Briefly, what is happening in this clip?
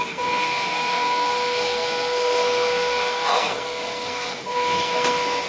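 A small wire-following robot mower's electric drive motors whine steadily in a two-note tone. The whine cuts out and restarts briefly several times as the robot steers along its boundary wire.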